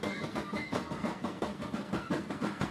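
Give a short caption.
Drums beaten in a fast, steady rhythm by a walking procession, with crowd voices underneath.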